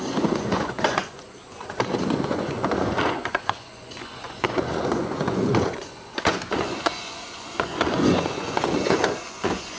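Skateboard wheels rolling on a plywood mini ramp, the rumble swelling and fading every couple of seconds as the rider goes back and forth, with several sharp clacks of the board and trucks.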